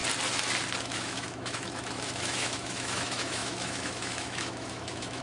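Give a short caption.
Plastic packaging crinkling and crackling without a break as it is handled and folded.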